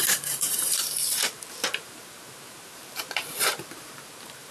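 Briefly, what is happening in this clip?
Close-up paper-crafting sounds: sticker paper rustling and crackling as it is handled with tweezers, two stretches of steady rubbing as stickers are smoothed onto a paper journal page, and scattered light clicks.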